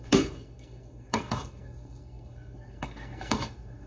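A utensil clinking and knocking against a stainless steel saucepan as shredded chicken is added back into rice porridge and stirred in. There is a sharp knock about a third of a second in, two more about one and a half seconds in, and a few lighter ones near the end.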